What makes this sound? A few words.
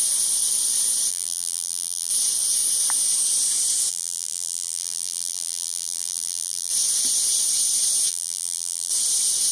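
insects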